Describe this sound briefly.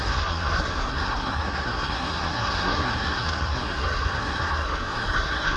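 Rental kart engine running at speed on board, its pitch rising and falling slowly through the corners, over a heavy low rumble.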